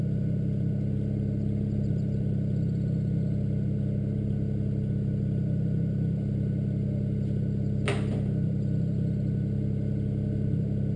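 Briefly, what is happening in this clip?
BMW 335i turbocharged straight-six idling steadily through catless downpipes, a low, even exhaust drone with no revving.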